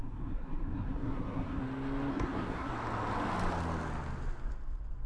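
Mazda 3 Turbo hatchback's turbocharged 2.5-litre four-cylinder, breathing through a Corksport cat-back exhaust with a Vibrant resonator, accelerating hard toward the microphone with its note climbing for nearly three seconds. It passes close about three seconds in, and its pitch falls as it pulls away.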